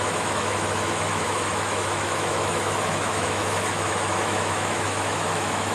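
Steady, unchanging hiss-like background noise with a low hum underneath, like a room fan or air conditioner running.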